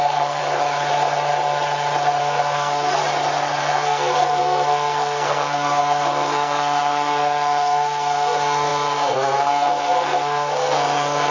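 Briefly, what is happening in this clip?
KitchenAid 2-speed immersion hand blender running steadily on speed 2, its blade held still at the bottom of the container as egg and oil emulsify into mayonnaise.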